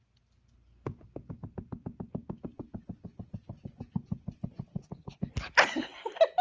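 A small dog's claws clicking fast and evenly on a hardwood floor, about ten clicks a second, as the puppy scampers toward the camera. About five and a half seconds in there is a loud knock, followed by brief voice-like sounds.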